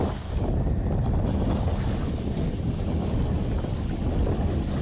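Steady, loud wind rumble buffeting an action camera's microphone out on the open ocean, over the wash of the sea around a kayak.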